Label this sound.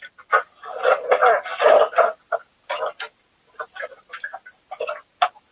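horse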